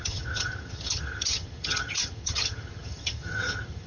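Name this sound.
wig handling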